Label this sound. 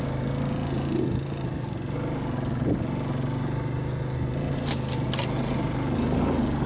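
motorcycle engine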